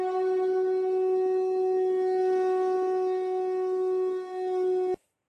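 Conch shell (shankha) blown in one long, steady, loud note of about five seconds, which cuts off abruptly.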